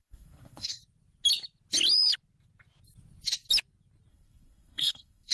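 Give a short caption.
Buff-banded rail (sintaran sawah / weris) calls played as a bird-lure recording.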